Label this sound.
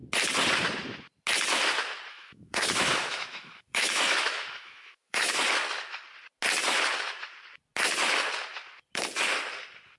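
pistol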